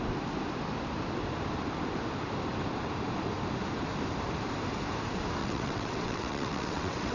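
Fast river current rushing steadily, an even wash of water noise with no breaks.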